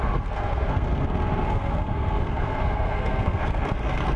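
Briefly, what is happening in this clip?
Steady wind rush on a handlebar-mounted action camera's microphone as a road bike rolls along asphalt, mixed with tyre noise and a few faint whining tones that drift slightly in pitch.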